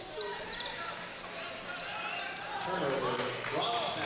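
Basketball arena ambience during a stoppage in play: a low murmur of crowd noise with faint voices. Two brief high squeaks come about half a second and two seconds in, typical of sneakers on a hardwood court.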